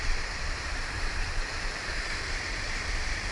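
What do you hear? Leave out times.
Whitewater rapids rushing steadily around a kayak.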